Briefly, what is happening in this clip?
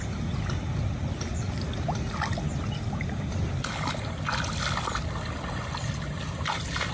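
Hand-pushed rice paddy weeder worked through flooded mud: water sloshing and splashing, with many short scattered clicks and splashes over a steady low rumble.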